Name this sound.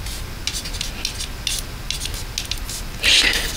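stylus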